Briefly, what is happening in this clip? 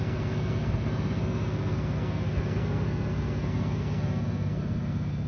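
A light aircraft's engine and propeller droning steadily in cruise, heard from inside the cabin.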